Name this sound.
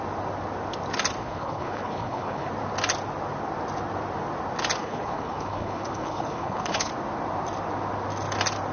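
clicks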